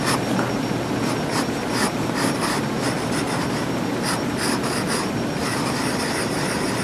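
Woodless graphite pencil scratching faintly on sketchbook paper in a run of short strokes, then one longer unbroken stroke about five and a half seconds in.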